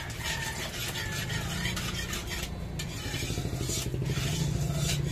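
A utensil scraping and stirring in a hot frying pan with oil, with a faint sizzle, over a steady low hum.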